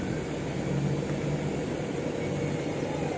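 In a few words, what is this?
boat engine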